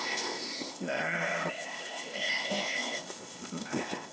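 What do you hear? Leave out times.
Jacob sheep bleating over and over, one wavering call after another at several different pitches, with a few quieter gaps between runs of calls.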